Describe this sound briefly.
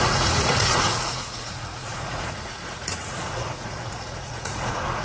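Chicken and spices frying in a kadai, sizzling while being stirred, with the spatula clicking against the metal a few times.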